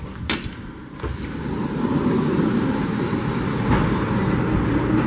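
A few sharp clicks, then steady traffic noise from the street below that comes up about half a second in and holds.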